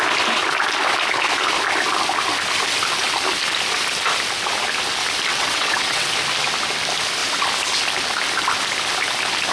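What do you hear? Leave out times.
Potato sticks sizzling and crackling in hot oil in a frying pan, the sizzle starting sharply as they go into the oil, with a dense spatter of fine pops.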